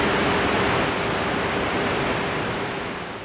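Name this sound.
noise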